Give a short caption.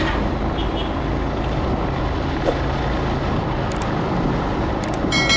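Motorcycle riding along a wet road: steady engine, wind and road noise.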